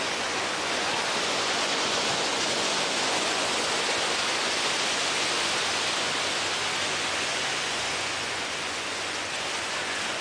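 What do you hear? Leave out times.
Small ocean waves breaking and washing up a sandy shore.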